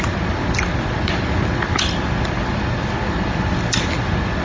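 Metal spoon clinking and scraping against a plate while scooping omelet, with a few sharp clinks, the clearest about two and four seconds in. Chewing sounds between them.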